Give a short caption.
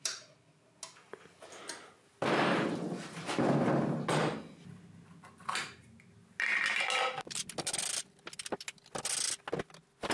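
Clinks, clicks and rattles of metal scooter parts and hand tools as a Vespa PK50 is taken apart: the choke lever and its cable are pulled from the frame.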